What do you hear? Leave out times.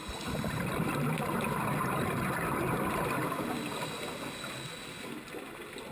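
A scuba diver's exhaled bubbles rushing out of the regulator, heard underwater.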